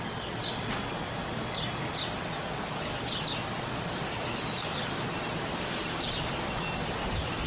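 Small birds chirping in short repeated calls over a steady rush of wind.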